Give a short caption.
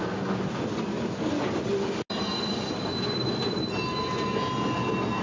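Covered grain hopper cars rolling slowly over curved track and switches, their wheels squealing in several high steady tones that come and go over the rumble of the wheels.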